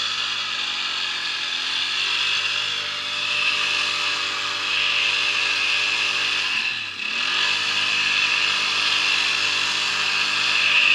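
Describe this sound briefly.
ATV engine revving hard and held at high revs while the quad spins doughnuts in the snow.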